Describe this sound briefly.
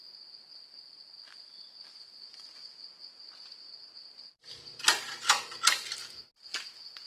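Steady high-pitched drone of insects, broken by short runs of sharp knocks.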